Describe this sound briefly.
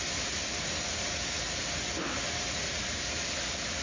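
Touchless in-bay car wash gantry spraying cleaning chemical onto an SUV: a steady hiss of spray on the body.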